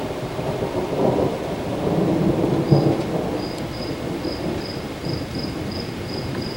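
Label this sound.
thunderstorm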